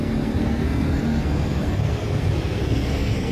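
Steady street traffic noise: a motor vehicle's engine running with a low hum.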